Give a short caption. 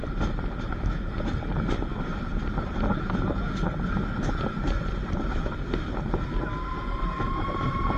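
Heritage train running, a steady rumble with scattered sharp clicks from the wheels. Its whistle sounds two short notes.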